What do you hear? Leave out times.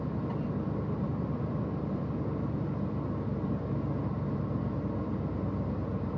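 Truck engine running, heard from inside the cab as the truck rolls slowly forward.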